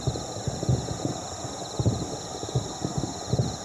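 Fireworks finale heard from far off: a rapid, irregular barrage of dull booms from many shells bursting at once, several a second, some louder than the rest.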